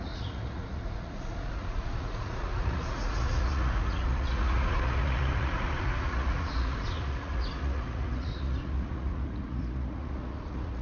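Street traffic noise: a steady low rumble that swells as a vehicle passes, loudest about three and a half to five and a half seconds in.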